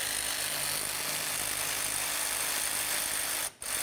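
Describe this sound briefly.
Power ratchet spinning out a 13 mm caliper slider bolt on a Dodge Ram 2500 rear brake caliper.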